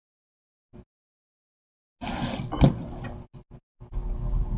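Plastic deco mesh rustling and crinkling as a ruffled piece is worked into a zip tie, with a sharp click about three seconds in. Nearly silent for the first two seconds.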